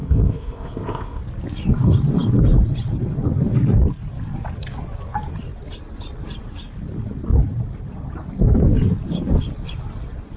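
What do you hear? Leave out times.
Wind buffeting the microphone in irregular low rumbling gusts, about eight of them, over a steady background hiss.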